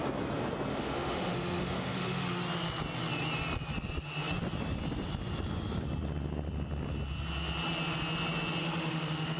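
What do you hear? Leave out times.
Quadcopter's electric motors and propellers whirring, heard close up from the camera on board, the whine shifting up and down in pitch as the throttle changes.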